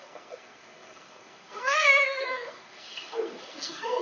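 Six-month-old calico kitten giving one drawn-out meow, about a second long, that rises and then falls in pitch, a little under two seconds in.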